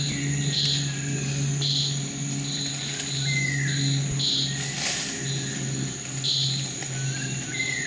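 Rainforest ambience: a steady high insect drone with pulsing calls about once a second, a few short falling whistled calls, and a low hum that comes and goes. There is a brief rustling noise about four and a half seconds in, and the sound cuts off abruptly just before the end.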